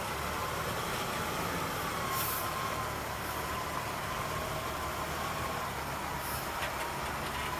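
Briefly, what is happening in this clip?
Heavy earthmoving machine's diesel engine running, with a thin wavering whine over its rumble.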